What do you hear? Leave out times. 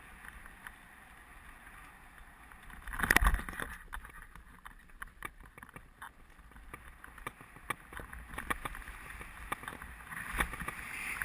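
Mountain bike riding fast down a dirt forest trail: tyres rolling over dirt and roots, with the bike rattling and many small knocks over rough ground. Two hard thumps stand out.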